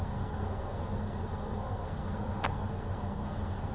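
Detroit DD15 inline-six diesel in a 2011 Freightliner idling steadily, all cylinders firing. A single sharp click about two and a half seconds in.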